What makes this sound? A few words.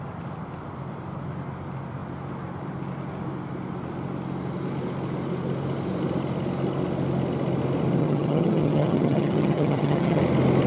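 miniature train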